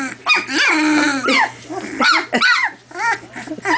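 Two-week-old collie puppies yipping and whining, a quick run of short calls that rise and fall in pitch, several puppies calling over one another as they wrestle.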